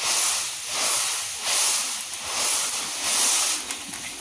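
Puffed rice (muri) swishing in a woven bamboo sieve as it is shaken in rhythmic strokes, a little more than one a second, sifting the frying sand and small broken grains out of the freshly fried rice.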